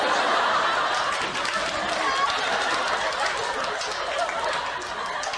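Audience laughing and clapping. The laughter starts abruptly and eases off slightly over several seconds.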